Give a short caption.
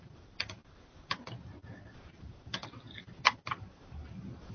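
Computer mouse clicking faintly.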